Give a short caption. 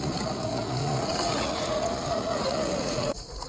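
Electric motors and gear trains of radio-controlled scale rock crawlers whining as they climb over loose rocks, the whine wavering up and down in pitch with the throttle.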